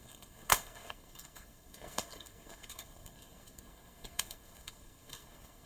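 Hands fumbling with a zip-tied plastic tarp bag: light rustling and a scattering of small clicks, with one sharp click about a second in, the loudest.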